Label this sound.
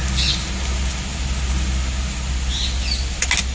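carburettor parts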